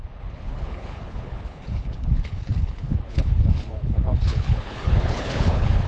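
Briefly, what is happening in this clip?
Wind buffeting the microphone over the sound of surf on a shingle beach.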